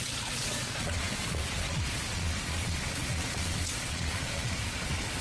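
Pieces of boal (wallago) fish frying in oil in an iron karahi over a wood fire: a steady sizzle with crackles, and a few sharp clicks of a metal spatula. It opens with the brief rush of rice poured from a bowl into a pot.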